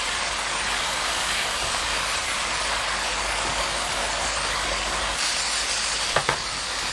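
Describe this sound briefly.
Spicy seasoning sauce sizzling and bubbling steadily in a nonstick frying pan around braising semi-dried pollack over medium heat as it reduces.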